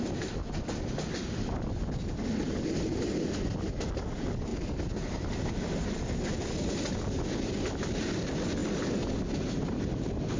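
Passenger train running, heard from an open coach window: a steady, loud rumble of the wheels on the rails with clatter over the rail joints.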